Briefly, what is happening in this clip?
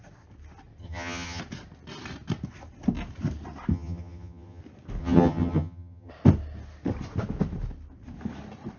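A cardboard shipping case being cut and torn open, its flaps pulled back, and the boxes inside slid out and set down, with scattered rustles and knocks.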